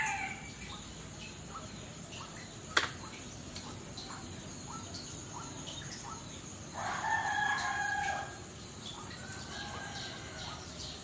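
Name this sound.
rooster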